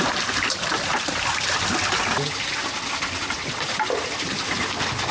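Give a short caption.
Food sizzling in a non-stick wok over a wood fire while a wooden spatula stirs it, with a steady hiss and frequent small scrapes and taps of the spatula against the pan.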